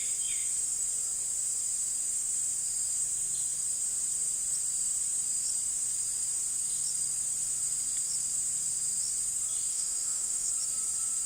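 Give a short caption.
Forest insects keep up a steady, high-pitched drone.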